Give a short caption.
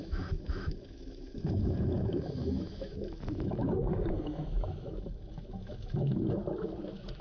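Scuba diver's regulator breathing heard underwater.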